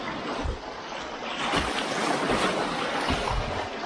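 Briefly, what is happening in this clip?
River rapids rushing and splashing around a whitewater kayak's bow, with wind buffeting the microphone in low thuds.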